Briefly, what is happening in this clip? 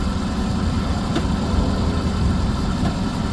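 First-generation Porsche Cayenne engine idling steadily.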